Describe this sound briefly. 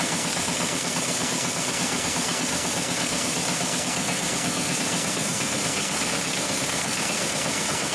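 HighTex GLK700-5030 heavy-duty programmable pattern sewing machine stitching wide webbing sling with thick thread: a steady, rapid run of needle strokes with the hum of its drive as the clamp frame moves through the pattern.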